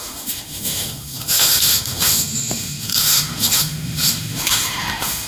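Hands rubbing and squeezing whole-wheat flour mixed with oil in a stainless steel bowl, to work the oil into the flour: an irregular dry rustling and scraping in uneven strokes.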